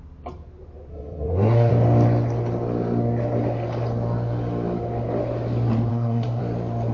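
An engine or motor comes in about one and a half seconds in and runs on steadily with a low hum.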